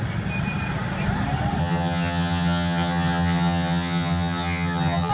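Vehicles of a motorcade, a police motorcycle and SUVs, driving past: a steady low rumble of engines and tyres, with the voices of onlookers. A long held tone begins near the end.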